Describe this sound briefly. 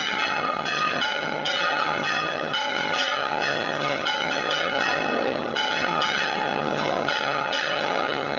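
Several church bells ringing together in a rapid, continuous peal, strikes crowding one on another without a break.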